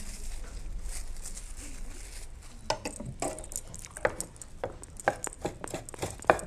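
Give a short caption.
Chef's knife chopping shelled shrimp on a wooden cutting board.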